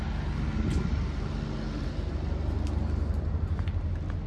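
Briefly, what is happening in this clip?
Truck engine running with a steady low drone, with a few faint ticks over it.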